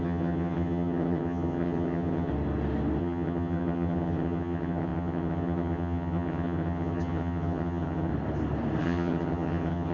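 Steady engine drone and road noise inside a LiAZ 6213.65 articulated city bus cruising along a highway. An oncoming truck whooshes past at the start, and another passing swell comes about eight and a half seconds in.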